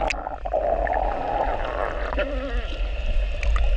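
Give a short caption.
Seawater gurgling and sloshing around a waterproof action camera as it moves between underwater and the surface, over a steady low rumble, with scattered knocks and splashes.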